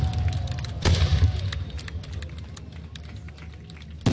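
Aerial firework shells bursting: a loud bang about a second in with a long low rumble trailing off, scattered small crackles throughout, and another bang near the end.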